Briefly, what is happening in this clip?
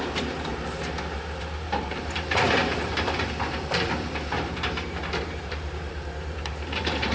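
Tracked hydraulic excavator working a soil slope: its diesel engine runs with a steady low hum while the bucket scrapes the earth and its linkage gives irregular metallic clanks.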